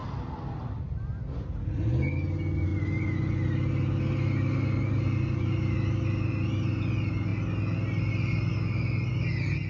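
Car engine held at high revs with tyres squealing in a wavering screech, starting about one and a half seconds in: a burnout or donut in progress.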